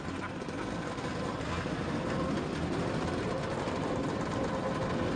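Many classic Lambretta and Vespa scooter engines running at once, a steady mixed engine drone.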